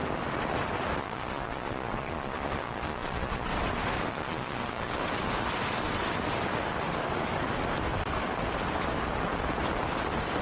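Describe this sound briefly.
Steady rain falling on leaves, roofs and the ground, with a low steady hum underneath.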